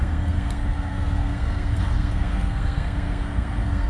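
Spirit box radio sweeping through stations: a steady hiss of static with faint clicks as it jumps, and a low rumble underneath. The sound cuts in just after the start.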